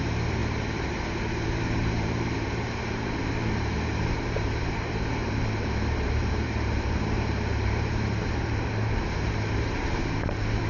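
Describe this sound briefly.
Jet boat's three Cummins marine diesel engines driving Hamilton jet pumps, running steadily under way with a constant low drone.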